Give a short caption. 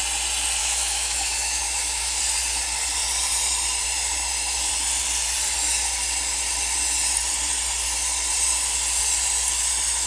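Can of air duster spraying its liquid propellant through the straw into a glass of water.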